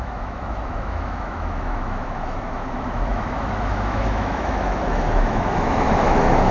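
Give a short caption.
A car drives past on a wet street.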